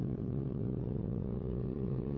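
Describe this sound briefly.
Suzuki SV650's 645 cc 90-degree V-twin engine running under way, its note falling and rising several times as the rider backs off for bends and accelerates again. Wind rush on the microphone swells at times.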